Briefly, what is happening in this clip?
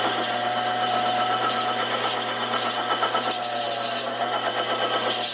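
Small benchtop lathe-mill-drill running, its cutting tool facing a rusty Toyota Camry cast-iron brake rotor: a steady motor hum under a gritty, hissing scrape of the cut.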